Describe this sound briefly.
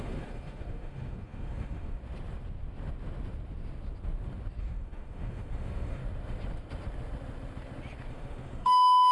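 Bajaj Pulsar NS200 single-cylinder motorcycle being ridden on a dirt road, its engine buried under heavy wind buffeting on the handlebar-mounted microphone.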